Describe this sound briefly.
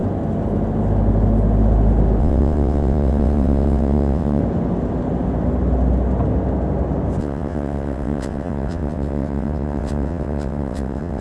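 Car cruising on a highway, heard inside the cabin: a steady low rumble of tyre and engine noise, the engine hum drifting slightly up and down, with occasional faint ticks.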